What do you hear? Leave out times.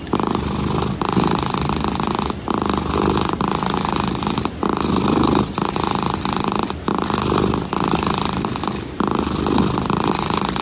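Domestic cat purring close to the microphone.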